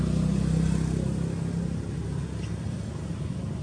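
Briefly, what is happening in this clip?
A motor vehicle drives past.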